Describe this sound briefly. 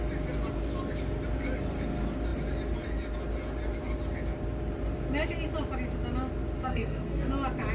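Inside a moving double-decker bus: a steady low rumble from the bus with a constant hum over it, while passengers talk in the background.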